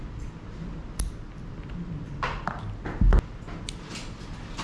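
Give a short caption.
Art glass being snapped along a score line with glass pliers.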